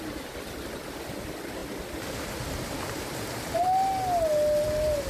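Steady rush of running water, with one long drawn-out call about three and a half seconds in that rises and then glides down in pitch.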